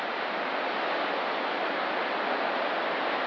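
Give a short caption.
Ocean surf washing steadily, an even hiss with no separate wave breaks standing out.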